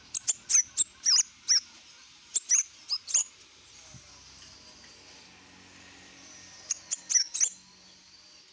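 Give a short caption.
Caged crimson sunbird (sepah raja) calling.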